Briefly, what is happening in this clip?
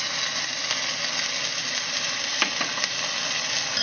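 Chicken and vegetables frying in a hot wok, with soy sauce and oyster sauce just added: a steady sizzling hiss with a few faint ticks.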